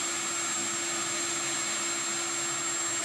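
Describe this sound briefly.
CNC milling machine spindle running at steady speed with a high whine while a conical bullnose cutter mills a lithophane relief into a white plastic sheet, over an even hiss of cutting.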